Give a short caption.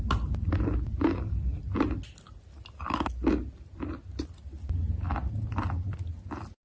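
Close-miked biting and chewing of a brown-coated, cream-filled bar on a stick: an irregular, rapid run of crisp bites and crunches with mouth noises between them.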